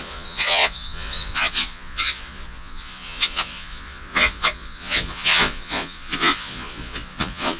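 Steel pointing trowel scraping and tapping against brick and wet mortar as joints are packed and trimmed: a string of short, irregular scrapes, the loudest about half a second in.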